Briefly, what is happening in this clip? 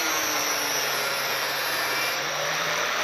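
Angle grinder with a 60-grit flap disc grinding the bevel of a new steel lawnmower blade held in a sharpening jig.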